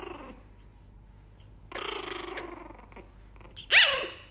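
Small white puppy growling in two short bouts, then giving one high yelp that falls in pitch about four seconds in.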